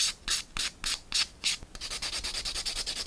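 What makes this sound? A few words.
nail buffer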